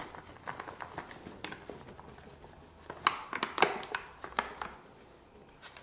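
Paper flour packet crinkling as flour is poured out of it into a stainless steel mixing bowl, in quiet scattered crackles with a few louder ones just past the middle.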